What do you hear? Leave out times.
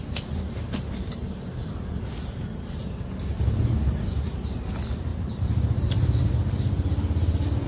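Pepper elder leaves and stems rustling and snapping softly as they are handled, in scattered small clicks, over a steady high-pitched tone.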